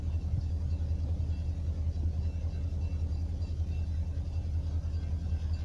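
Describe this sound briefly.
Steady low rumble of an idling diesel engine, a few deep tones held unchanged throughout, from the stopped freight train's locomotive out of view.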